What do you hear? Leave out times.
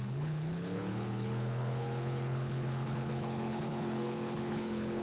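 Mud-bog pickup truck's engine revving hard under load as its tires churn through deep mud.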